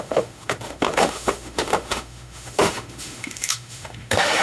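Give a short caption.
Trading-card packaging being handled, crinkled and torn open.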